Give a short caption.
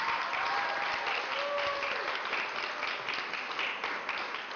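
Audience applauding.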